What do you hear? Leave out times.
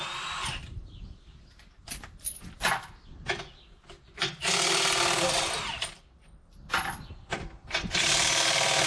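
Impact wrench running the lug nuts off a tractor's dual rear wheel.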